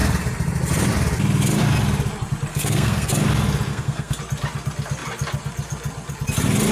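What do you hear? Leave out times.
Small motor scooter engine idling and revved in short throttle blips several times, running on freshly changed engine oil and gear oil.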